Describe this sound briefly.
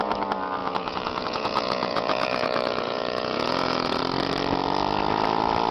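Small two-stroke moped engines buzzing at high revs.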